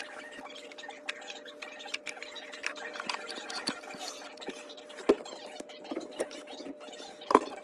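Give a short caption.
Small clicks and knocks of plastic fittings being handled and set against a garbage disposal's plastic housing.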